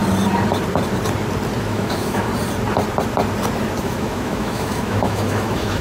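Pencil drawing faintly on paper, with a few sharp clicks, three of them in quick succession about two and a half seconds in.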